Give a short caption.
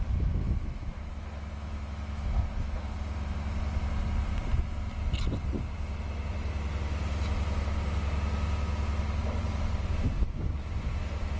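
Mobile crane's diesel engine running steadily with a low, even hum.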